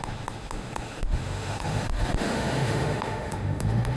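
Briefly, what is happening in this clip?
Repeated sharp knocks and taps at an irregular pace, coming in clusters, as a cupboard fitting is struck to bend it into shape.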